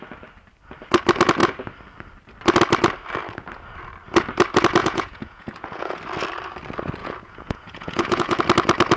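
Paintball marker fired from close by in rapid strings of about a dozen shots a second: three short bursts of about half a second, then a long string of about two seconds near the end. Fainter shots from other markers pop in between.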